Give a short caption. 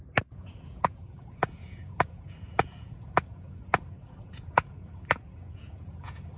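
Wooden stakes being pounded into the ground.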